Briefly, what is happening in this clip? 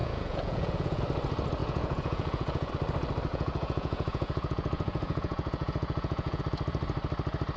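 Quad's engine running while riding, revving up and down.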